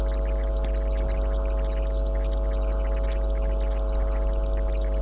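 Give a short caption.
Steady electrical hum, like mains hum, holding unchanged with nothing else happening.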